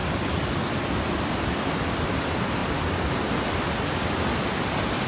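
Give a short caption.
A mountain waterfall and its stream rushing steadily.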